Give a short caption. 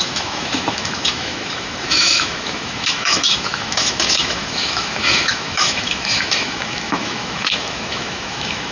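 Close-up eating sounds: chewing and biting, with irregular sharp clicks and scrapes of food and dishes throughout.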